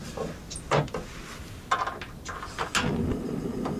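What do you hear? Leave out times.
A butane canister is clicked and clunked into place in a portable cassette gas stove.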